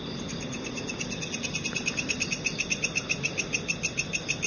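A nearby insect calling at night: a fast, even train of high chirping pulses, about eight a second, that starts just after the beginning, grows louder and cuts off suddenly near the end. Under it runs a steady high drone of crickets.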